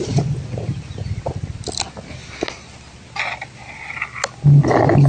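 An armadillo chewing and crunching on cassava root down in its hole: faint, irregular crunches and clicks, with a sharper click about two and a half seconds in and another about four and a half seconds in.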